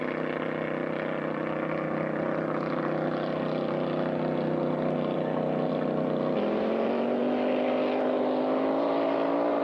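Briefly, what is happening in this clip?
Hydroplane racing boat's engine running at speed, a steady pitched drone.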